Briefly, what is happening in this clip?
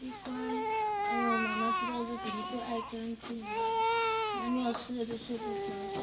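A baby crying in a string of long, wavering wails with short breaths between them.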